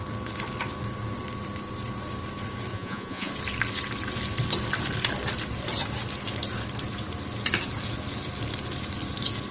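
Cashews frying in hot oil in a kadai: a steady sizzle with many small crackles and pops.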